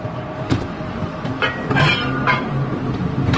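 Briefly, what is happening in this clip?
A few sharp metallic clinks and knocks.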